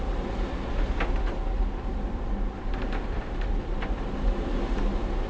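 Inside a ferry's cabin during a fairly rough sea crossing: a steady low rumble from the ship, with a faint steady hum and several short knocks and clicks from the cabin scattered through it.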